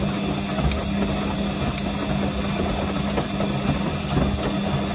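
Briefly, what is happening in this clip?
Samsung front-loading washing machine tumbling wet laundry in its drum during a 40° prewash, with a steady motor hum, churning, and a few light clicks.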